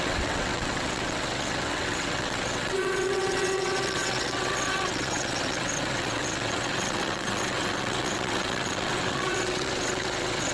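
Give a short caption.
Motor vehicle running on a road.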